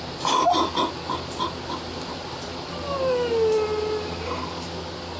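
A woman's wordless vocal reaction: a sharp squeal about half a second in, trailing into a fading run of short laugh-like bursts, then a drawn-out whimpering hum that falls in pitch and levels off.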